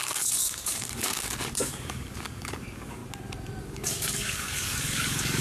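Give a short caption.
A crinkling plastic bag of glass noodles being untied and opened.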